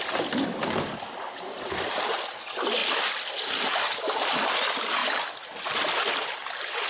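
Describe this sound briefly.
Shallow lake water splashing and sloshing in irregular surges as a person wades in, pushing an inflatable boat off the bank and afloat.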